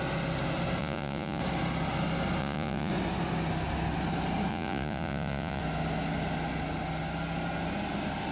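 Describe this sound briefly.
Fendt tractor's diesel engine working under load as it drives a front-mounted silage blade through chopped grass silage. The engine note rises and falls steadily.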